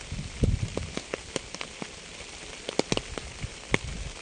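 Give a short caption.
Rain falling on a hard surface: individual drops landing as sharp, irregular taps over a faint hiss, with a few low, dull thuds.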